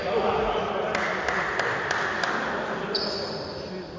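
Basketball dribbled on a gym floor, about five bounces at an even pace of roughly three a second, echoing in a large hall over players' voices; a thin high squeal comes in near the end.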